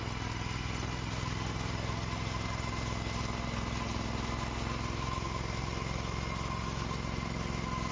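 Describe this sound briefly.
Garden tractor's Kohler CH730S 25 hp V-twin engine running steadily under load, driving a front-mounted Simplicity snowblower through deep snow, with a steady high whine alongside it.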